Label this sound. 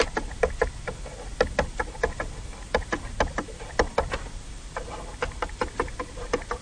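stylus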